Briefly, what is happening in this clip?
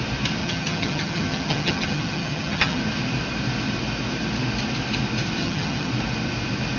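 Steady low room hum, like an air conditioner or fan running.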